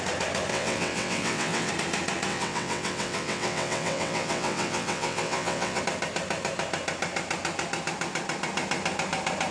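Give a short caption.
Hydraulic breaker on a Caterpillar excavator's arm hammering a concrete bridge pier: rapid, steady pounding over the excavator's running engine.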